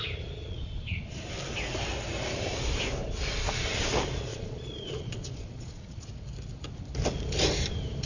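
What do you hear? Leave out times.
Painter's tape being pulled off its roll in several short noisy strips.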